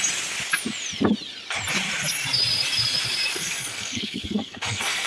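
Handheld electric marble-cutter-type circular saw grinding across the face of a wooden plank, its high motor whine repeatedly sagging and climbing back in pitch as the blade bites and frees, with a squeal.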